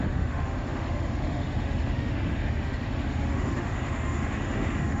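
Engine of a yellow tractor-based forklift idling steadily, with an even, rapid low chugging.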